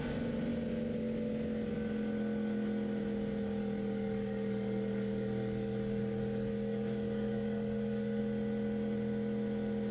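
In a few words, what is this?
motorcycle engine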